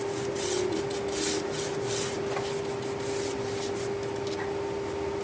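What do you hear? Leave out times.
Paintbrush strokes spreading paint across wooden furniture: quick, irregular brushing swishes, over a steady low hum.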